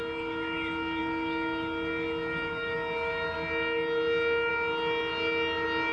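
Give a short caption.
Diesel locomotive's horn sounding one long steady blast as the train approaches, over the rumble of the train.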